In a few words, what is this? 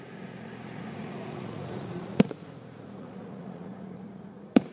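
fireworks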